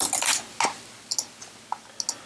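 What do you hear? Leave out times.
Computer keyboard keys and mouse clicks.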